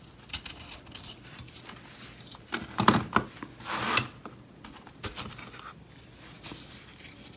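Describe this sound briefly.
A kitchen knife blade shaving a dried cake of cleaning paste.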